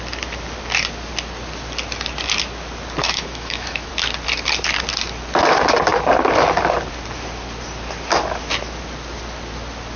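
Markers being handled close to the tablet's microphone: scattered light clicks and rustles, a longer, louder rustle about five and a half seconds in, and one sharp click near the end.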